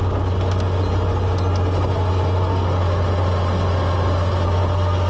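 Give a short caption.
John Deere 675B skid steer engine running hard and steady, its pitch wavering slightly as the load changes, with a few knocks and crunches as the bucket breaks frozen manure and ice.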